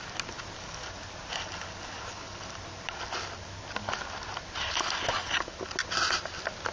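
Irregular sharp clicks and taps over a faint steady hiss: a few scattered ones, then a quick cluster about four and a half seconds in.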